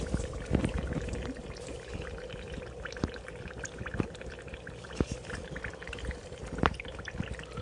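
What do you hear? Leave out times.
Steady pouring and trickling of water in a paludarium's water section, with a faint steady hum. Over it, scattered sharp clicks and knocks as a gloved hand brushes through leaves and wood.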